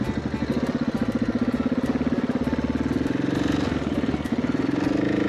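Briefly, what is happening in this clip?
Adventure motorcycle engine running as the bike is ridden, its pitch rising and falling with the throttle.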